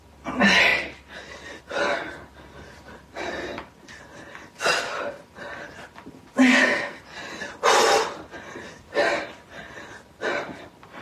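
A woman breathing hard from exertion during bicycle crunches, with a short forceful breath about every second and a half. The two loudest come a little past the middle.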